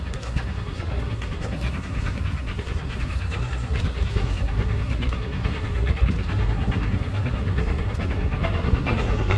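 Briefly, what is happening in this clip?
Narrow-gauge saddle-tank steam locomotive working toward the listener with a train of coaches, its rapid chuffing exhaust and running gear getting steadily louder as it nears.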